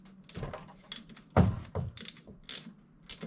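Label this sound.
differential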